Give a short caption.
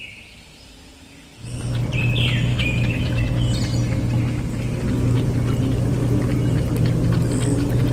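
Cats lapping milk from bowls: many soft, quick wet clicks over a steady low hum.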